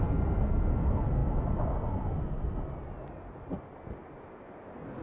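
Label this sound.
rumble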